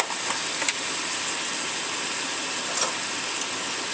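Turkey legs frying in a stainless steel pot: a steady sizzling hiss with a few small pops.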